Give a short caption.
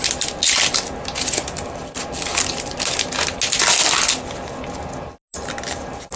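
Plastic wrapper of a hockey card pack crinkling and tearing as it is opened by hand, in several short bursts of rustling with brief pauses between.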